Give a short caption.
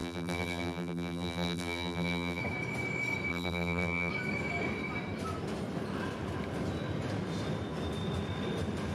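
Tram running on street rails, heard from inside the car: a steady rumble of wheels on the track, with high-pitched wheel squeal coming and going several times as it rounds curves.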